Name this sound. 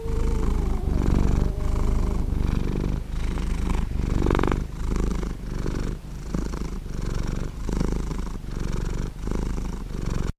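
cat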